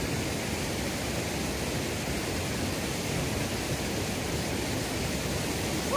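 Steady rushing noise of fast-flowing water, even and unbroken. Near the end, a brief pitched call rises and falls once.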